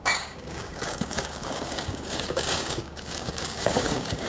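Plastic wrapping crinkling and rustling with small knocks of handling in a cardboard box, as a boxed power tool is taken out of its packaging.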